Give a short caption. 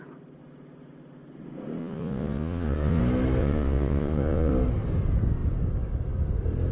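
Motorcycle engine pulling away from a near-idle.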